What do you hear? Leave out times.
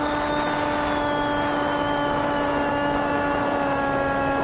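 TekSumo's NTM 28-26 brushless motor driving an 8x6 propeller, heard from the onboard camera: a steady propeller drone holding one pitch, with a faint higher whine above it and air rushing past. Late on.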